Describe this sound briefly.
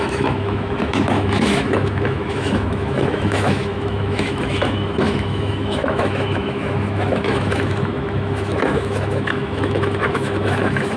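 Cardboard packaging being handled and opened: scattered taps, scrapes and clicks of the box.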